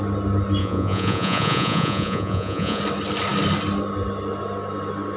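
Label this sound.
sewing machine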